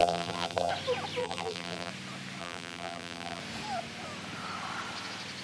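Whippet puppies whining and squeaking, many short high calls overlapping, most in the first second or two and then fewer, over a steady low hum.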